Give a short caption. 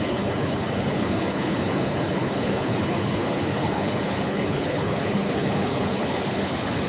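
E5 series Shinkansen train running along an underground station platform: a steady, echoing rumble of wheels and running gear.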